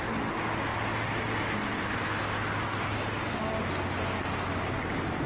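A loaded lorry creeps past close by, its diesel engine running with a steady low hum over the road noise of highway traffic.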